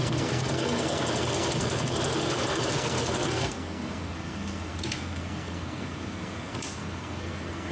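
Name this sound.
sewing machine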